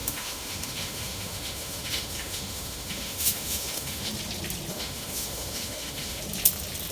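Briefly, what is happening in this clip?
Irregular sharp ticks and taps of hailstones and dripping meltwater over a soft crackling background.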